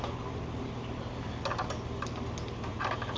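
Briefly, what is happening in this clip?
A few scattered light clicks and taps from small objects being handled, over a steady low hum.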